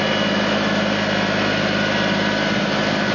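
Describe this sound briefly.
Kubota BX25 compact tractor's three-cylinder diesel engine running steadily at an even speed while plowing snow.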